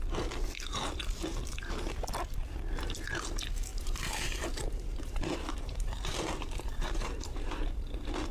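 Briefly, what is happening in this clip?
A person biting and chewing hard frozen ice, with sharp cracks as it breaks and a dense, irregular crunching throughout.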